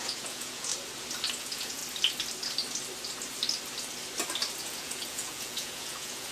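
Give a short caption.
Floured, egg-washed sheepshead fish fingers frying in hot oil in a skillet: a steady sizzle with scattered crackles and pops.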